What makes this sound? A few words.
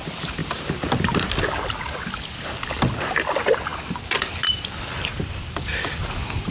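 kayak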